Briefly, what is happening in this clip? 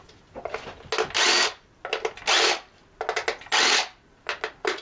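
Clinks and rattles of small metal parts and packaging, with a cordless drill-driver working the terminal screws of a battery-monitor shunt and a busbar terminal block, in a string of short separate sounds.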